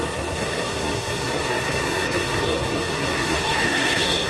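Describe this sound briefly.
CNC router spindle cutting sheet stock: a steady high whine with several overtones over a rush of noise.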